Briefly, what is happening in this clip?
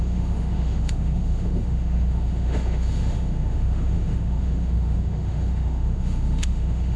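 Fishing boat's engine running steadily, a low even drone.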